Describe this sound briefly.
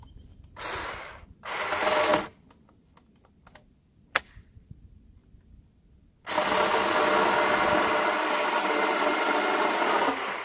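Cordless electric chainsaw, running on an aftermarket drill battery, run in two short bursts.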